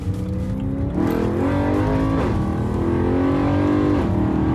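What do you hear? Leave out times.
BMW E92 M3's S65 V8 under medium acceleration, heard from inside the cabin. The revs climb and fall back several times as the manual gearbox is shifted up through the gears.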